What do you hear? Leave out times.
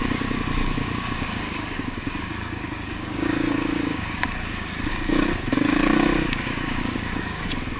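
Dirt bike engine heard close up while riding a rough trail, revving up and falling back again and again with the throttle.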